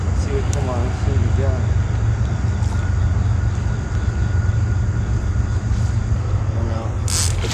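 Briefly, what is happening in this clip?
A hooked catfish splashing at the surface in several short bursts.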